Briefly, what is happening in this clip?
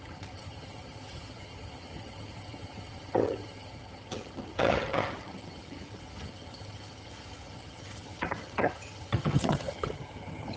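A kettle of water heating with a faint steady sizzle, broken by several loud knocks and bumps from things being handled.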